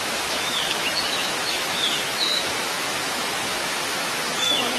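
Forest ambience: a steady hiss with scattered short, high bird chirps and whistles.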